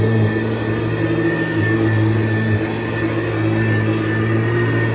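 1976 Hoover U4317 vacuum cleaner running steadily: an even motor hum with a high whine over it.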